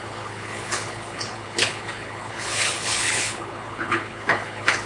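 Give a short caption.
Steel ladle clinking and knocking against a large metal pot and plastic food containers while vegetable soup is dished out: a scatter of light clacks.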